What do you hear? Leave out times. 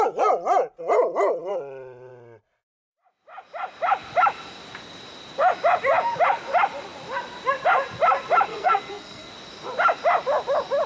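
Different dogs barking in a string of separate recordings. First comes a quick burst of barks.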